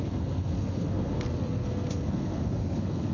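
Steady roar of a jet airliner's cabin on approach, engine and airflow noise heard from a window seat over the wing, heaviest in the low end.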